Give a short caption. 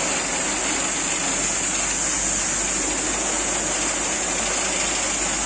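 Diesel tractor engine running steadily under load while it drives a threshing machine, with the thresher's drum and fan running continuously and a steady high hiss above the engine.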